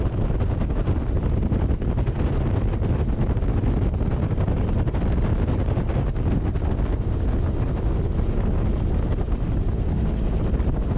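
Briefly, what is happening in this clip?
Bell UH-1 Huey helicopter in flight, heard from aboard: its turbine engine and rotor running steadily, with wind buffeting the microphone.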